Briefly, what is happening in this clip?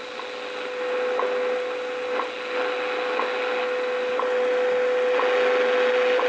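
Shortwave reception of the WWV time station on 10 MHz through a 12AU7 regenerative receiver's small speaker: hiss and static.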